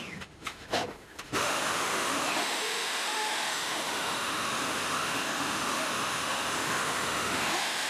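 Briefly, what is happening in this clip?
Cordless drill turning a 19 mm carbide-tipped Forstner bit in a drill guide, boring dog holes into a hardwood workbench top.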